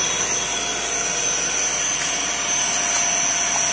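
Electric motor-generator set running steadily: a battery-driven motor turning a three-phase asynchronous (induction) motor used as a generator, giving a constant hum with a thin steady whine over it.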